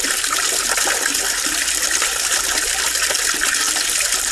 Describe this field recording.
A small fountain in the center of the Hévillers village.